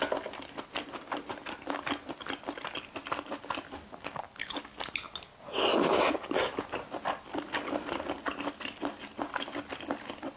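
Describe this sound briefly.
Close-miked chewing and mouth sounds of a person eating seafood pasta: a steady run of small wet clicks and bites.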